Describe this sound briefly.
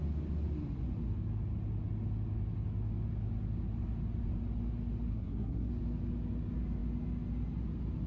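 Scania K230UB city bus heard from inside the passenger cabin: its 9-litre five-cylinder diesel engine running under way, with road and tyre noise.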